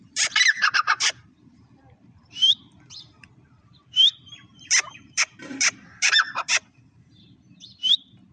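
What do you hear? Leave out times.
Grey francolin (teetar) calling.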